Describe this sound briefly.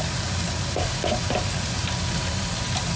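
Pork belly slices sizzling steadily in a frying pan over a low hum.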